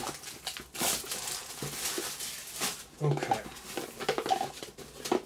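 Cardboard trading-card box being opened and handled: irregular rustling and scraping of card, with a longer sliding scrape about half a second in.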